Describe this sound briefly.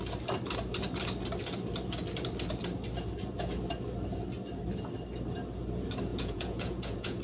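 Hand-crank flour sifter being turned, its wire agitator rasping flour through the mesh in a faint, rapid run of clicks.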